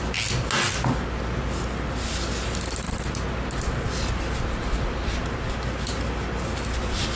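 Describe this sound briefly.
An Allen wrench working a screw on a Gresen hydraulic control valve.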